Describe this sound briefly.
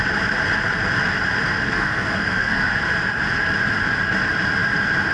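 Kawasaki Ninja 300 parallel-twin engine and wind noise at a steady cruise.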